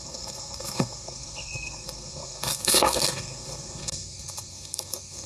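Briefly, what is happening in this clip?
Chef's knife slicing through peeled pineapple on a wooden cutting board.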